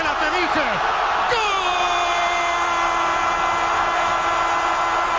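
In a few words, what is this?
commentator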